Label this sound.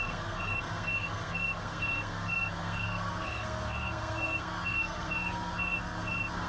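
telehandler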